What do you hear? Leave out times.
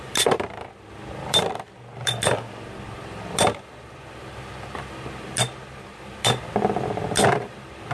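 Two Infinity Nado metal battle tops spinning in a plastic stadium and clashing together, about ten sharp metallic clinks at irregular intervals over a faint steady hum.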